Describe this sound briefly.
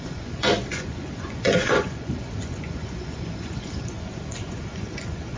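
Metal ladle clinking against a stainless steel hot pot and a porcelain bowl as soup is ladled out, with soft dripping of the soup between.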